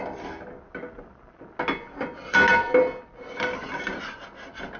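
Stainless steel skillet shifted and slid on a gas cooktop's grate: irregular scraping and small clinks, with one louder ringing metallic clank about two and a half seconds in.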